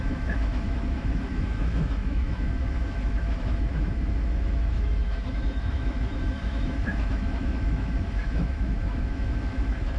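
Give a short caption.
Creality K1C CoreXY 3D printer running a fast print: a steady low rumble and hum from the machine.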